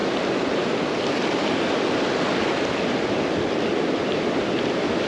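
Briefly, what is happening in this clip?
Ocean surf breaking and washing up the beach, a steady, loud rush.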